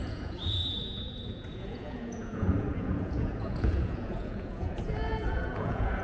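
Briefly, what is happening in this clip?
Handball being bounced and passed on a wooden sports-hall floor during play, with players' voices calling out and a few short high squeaks, all echoing in the large hall.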